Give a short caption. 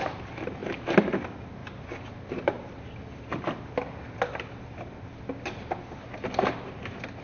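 Hard plastic air intake parts being handled and unclipped in an engine bay: scattered clicks, knocks and rattles.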